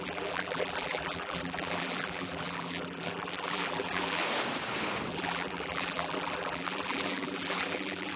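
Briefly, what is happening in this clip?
Water rushing along the hull of a sailing yacht under way, with wind buffeting the microphone; the noise swells and eases gently.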